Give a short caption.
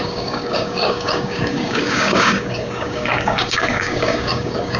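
Close-up eating sounds: chewing rice and fried chicken, with irregular wet mouth clicks and smacks, and fingers picking through the rice. A faint steady hum lies underneath.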